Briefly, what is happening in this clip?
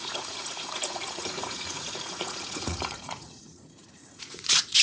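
Uncooked rice scooped from a plastic storage container and poured into a rice cooker's inner pot in several separate pours.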